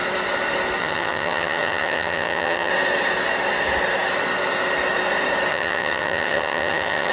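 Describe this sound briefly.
Hair dryer running steadily on its low fan and cool setting, a constant whoosh of air.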